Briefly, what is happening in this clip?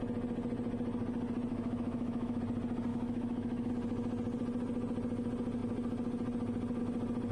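A 3 HP ELGI-model belt-driven piston air compressor, freshly serviced with new oil and a new air filter, running steadily under its electric motor as it pumps up the tank.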